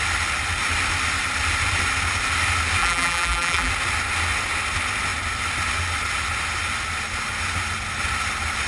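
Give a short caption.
Steady wind rush over the microphone of a camera riding on a moving motorcycle, with a motorcycle engine running at a steady pitch underneath.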